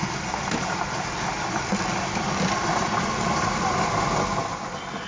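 A pan of meatballs in tomato sauce simmering on a camper van's gas hob while a spoon stirs it: a steady hiss with scattered light clicks and ticks. The sound fades out near the end.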